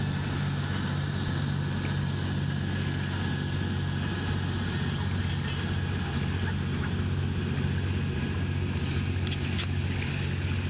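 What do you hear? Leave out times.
Boat engine running steadily with a constant low drone over a wash of noise, a few faint clicks here and there.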